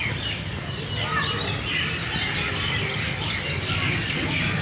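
Birds chirping and calling over a low steady background rumble, with a brief warbling trill about two seconds in.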